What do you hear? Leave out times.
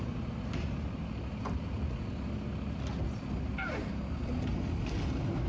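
Automated side-loader recycling truck's engine running steadily at low speed, with scattered sharp knocks and clicks.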